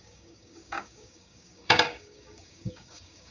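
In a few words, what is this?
bird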